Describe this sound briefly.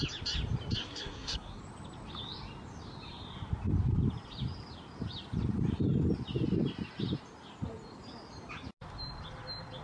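Garden songbirds chirping and singing.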